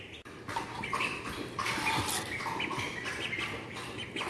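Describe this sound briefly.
Ducklings peeping, with liquid poured from a plastic jug into a plastic bottle.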